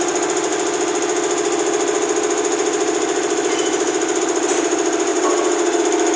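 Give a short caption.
High-pressure air-cooled reciprocating air compressor running steadily, its pump beating at a fast, even rate over a constant hum.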